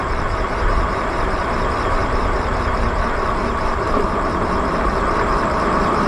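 Riding noise from a Lyric Graffiti e-bike rolling along a paved street: a steady low rumble of wind on the microphone, with a steady hum from the moving bike.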